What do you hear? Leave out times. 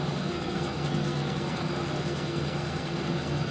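Fingertips rubbing and kneading a client's damp hair and scalp in a head massage, soft and close, over a steady low hum from room equipment such as a fan or air conditioning.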